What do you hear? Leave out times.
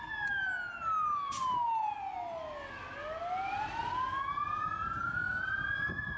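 Fire and Rescue NSW fire engines' sirens on a slow wail, two sirens rising and falling out of step with each other, over the rumble of the trucks' engines.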